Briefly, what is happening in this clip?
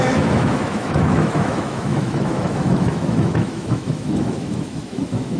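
A recording of thunder and rain.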